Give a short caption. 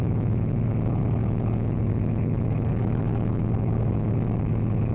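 Yamaha snowmobile engine running steadily under way, a constant drone.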